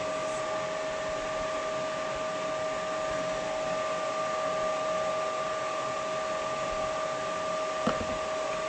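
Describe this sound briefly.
Graphics-card fans of a running multi-GPU mining rig, spinning at about 80–90% with a steady whine.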